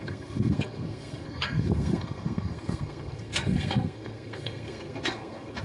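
Scattered sharp metallic clicks and taps from a hand tool working on the steel frame of a motorcycle-drawn cultivator (sanedi), with dull low bumps between them; the engine is not running.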